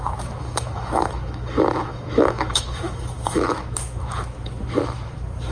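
Cornstarch being chewed close to the mouth: irregular squeaky, lightly crunchy bites with sharp clicks, most of them in the middle seconds.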